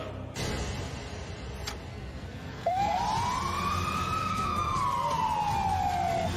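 Ambulance siren giving one wail: it starts about two and a half seconds in, rises quickly, and then falls slowly over about three and a half seconds.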